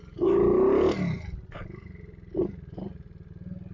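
A 70cc pit bike's small single-cylinder engine running low, with a sharp throttle burst about half a second in that lasts under a second and falls back in pitch, then two short blips of the throttle.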